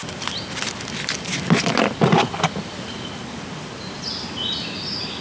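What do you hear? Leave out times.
Outdoor ambience with birds chirping now and then over a quiet background hiss, broken by a series of sharp knocks and clicks.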